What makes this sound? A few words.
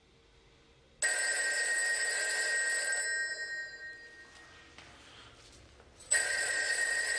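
telephone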